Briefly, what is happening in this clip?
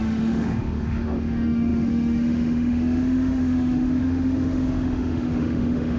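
ATV engine running at a steady cruising pace, its note held level for long stretches and rising and dipping a few times as the throttle is opened and eased.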